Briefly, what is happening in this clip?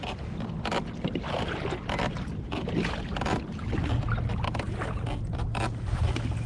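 Wind buffeting the microphone and choppy water slapping against a kayak hull, with scattered short knocks and clicks of rod and tackle being handled.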